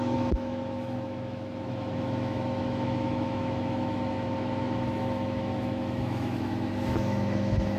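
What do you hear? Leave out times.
A small electric motor running with a steady hum.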